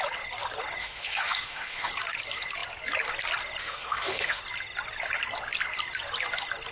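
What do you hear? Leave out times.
River water trickling and bubbling, with a steady, high-pitched pulsing trill of night insects over it.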